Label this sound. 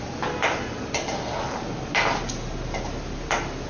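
ladle and pan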